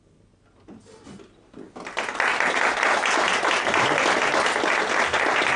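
Audience applauding after a hush: a few scattered claps, then full applause from about two seconds in.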